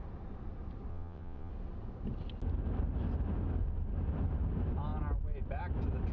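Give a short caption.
Road noise inside a moving car.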